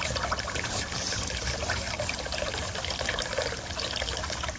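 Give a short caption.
Water pouring over a small concrete weir into a ditch, a steady trickling and splashing.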